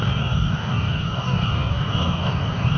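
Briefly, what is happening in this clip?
Outdoor ambience: a steady low rumble under a constant high-pitched hum.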